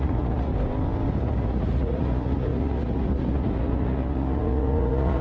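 Polaris RZR side-by-side's engine running at speed over sand, with wind and tyre noise; the revs climb, then hold steady from about two-thirds of the way through.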